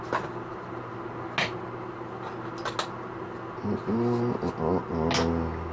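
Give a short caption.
Scattered sharp clicks and taps of painting tools knocking against a palette or jar.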